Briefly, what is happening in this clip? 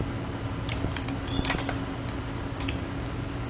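Scattered clicks of a computer mouse and keyboard, about seven in all at irregular intervals, over a steady low hum.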